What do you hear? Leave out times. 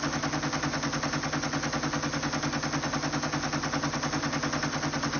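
ASR-33 Teletype paper tape reader clattering in a fast, even rhythm as it reads punched paper tape, loading Microsoft BASIC into the computer, over the steady hum of the Teletype's motor.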